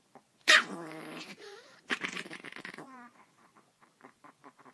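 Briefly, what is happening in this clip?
Small dog growling and snarling in irregular bursts at a hand poking it through a blanket.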